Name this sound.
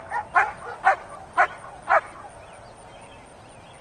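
dog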